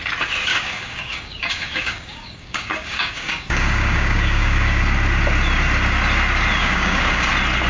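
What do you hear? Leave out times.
Hoes chopping and scraping into soil in irregular knocks, with birds chirping throughout.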